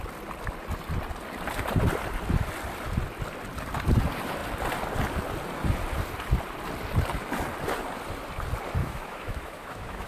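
Small choppy waves lapping and splashing at the water's edge, with gusts of wind buffeting the microphone.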